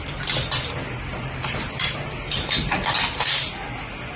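Light, irregular clicking and tapping, about eight sharp clicks, of metal spoons knocking against a plate while cookie dough is portioned and rolled by hand.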